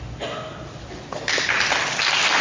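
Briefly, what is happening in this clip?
Audience applauding in a school auditorium.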